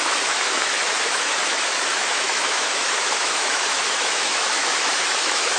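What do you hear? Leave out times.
A mountain stream rushing over rocks in small cascades.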